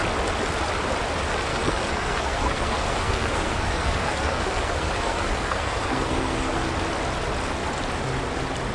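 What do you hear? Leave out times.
Shallow mountain river running over a bed of rounded stones.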